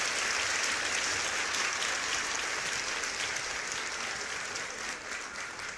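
Applause: dense, steady clapping from a crowd that slowly fades toward the end.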